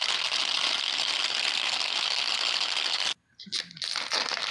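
Plastic shrink-wrap on a toy capsule ball being scratched and worked loose by fingers: a steady rustling hiss that cuts off suddenly about three seconds in, followed by irregular crinkling and crackling of the plastic.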